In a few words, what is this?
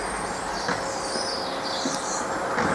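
crossing alarm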